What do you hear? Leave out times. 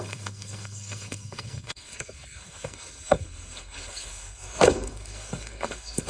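Axe chopping into a large log round on a chopping block.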